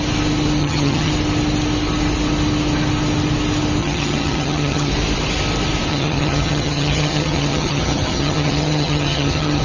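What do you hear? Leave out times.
Textile printing line machinery running steadily: an even mechanical noise with a constant hum, as printed fabric feeds over the rollers.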